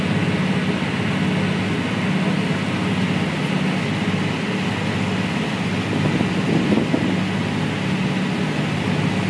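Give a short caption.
Steady engine hum aboard a small river car ferry, low and even in pitch.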